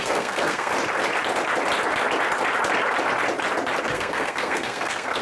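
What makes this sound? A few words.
applause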